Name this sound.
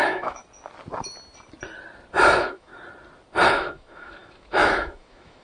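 breathing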